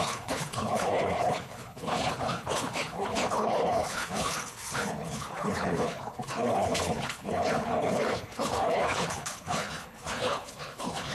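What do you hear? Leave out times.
Two pit bulls growling as they bite and tug on a hanging rubber tyre, with many short knocks and scuffs throughout.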